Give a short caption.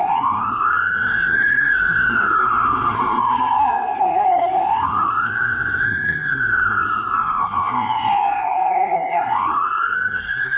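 Police van's siren wailing slowly.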